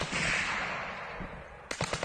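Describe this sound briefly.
Several bursts of rapid automatic gunfire, each run of shots trailing off in an echo.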